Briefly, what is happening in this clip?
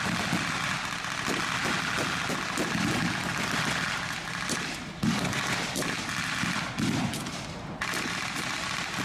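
Blank gunfire in a staged battle: rapid machine-gun fire and rifle shots, continuous and overlapping.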